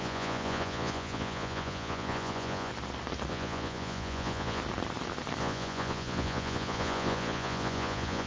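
Torrential rain pelting a waterlogged road and pavement: a dense, steady hiss of drops splashing into standing water.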